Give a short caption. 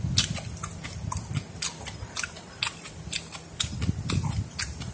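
Close chewing of a mouthful of musaengchae, Korean seasoned raw radish strips, with irregular crisp crunches as it is bitten.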